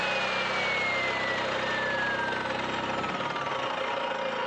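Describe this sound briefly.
Evolution S380CPS 15-inch metal-cutting chop saw motor running.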